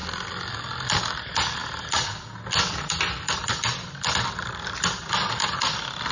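Two Beyblade Burst spinning tops (Spryzen) battling in a plastic stadium: irregular sharp plastic clacks as they strike each other, sometimes several in quick succession, over a steady low hum.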